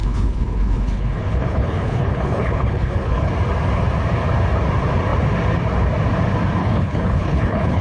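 Alstom Citadis Dualis tram-train running through a station: a steady rumble and rolling noise of steel wheels on rail.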